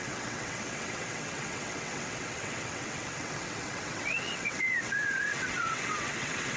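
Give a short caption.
Hill river in spate after heavy rain, rushing steadily over rocks.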